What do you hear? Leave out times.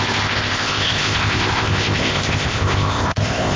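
A steady engine idling amid outdoor street noise.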